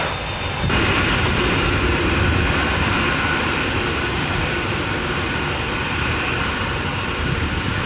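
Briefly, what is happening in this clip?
Airbus A380-861's four Engine Alliance GP7200 turbofans running at taxi power as the jet moves and turns onto the runway.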